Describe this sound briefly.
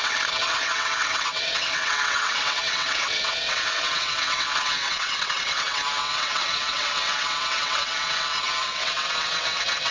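Dremel rotary tool with a small carbide cutter grinding the aluminum transfer port of a Yamaha Blaster two-stroke cylinder.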